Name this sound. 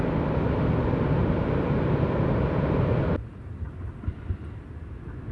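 ocean waves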